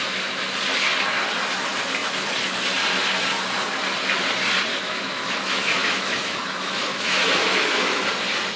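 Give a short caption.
Handheld shower sprayer running, its spray hissing and splashing over two pugs and into a filled bathtub. The hiss is steady, swelling and easing several times as the spray moves.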